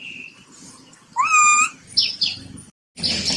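A baby macaque gives one short, high-pitched cry about one and a half seconds in: it rises and then holds for about half a second.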